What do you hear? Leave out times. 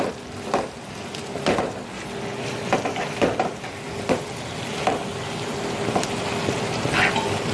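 Metal utensils scraping and knocking irregularly against a nonstick frying pan as sticky glutinous rice is stirred and turned over.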